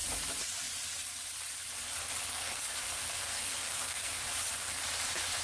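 Sliced onion and green onion frying in oil in a non-stick pan, a steady sizzle with a few faint pops and one sharper pop about four and a half seconds in.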